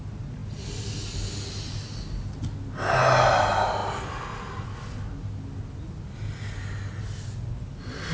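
A person breathing audibly while folding forward: a breath about half a second in, a stronger open-mouthed exhale about three seconds in, and another breath near the end.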